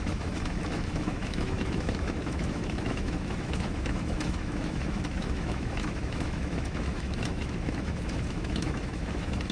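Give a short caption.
Steady rain on a window pane, with many separate drops ticking against the glass over a constant low rumble.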